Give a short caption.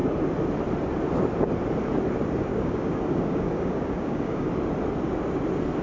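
Steady rushing noise of wind over the open top deck mixed with the running noise of the ferry Tsukushi under way.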